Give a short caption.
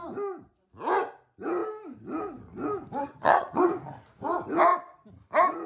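Basset hound barking over and over in play, a quick string of pitched barks that rise and fall in pitch, a few of them drawn out longer.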